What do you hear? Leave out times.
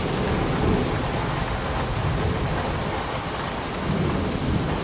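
Steady rain falling, with low rolls of thunder swelling up and fading several times.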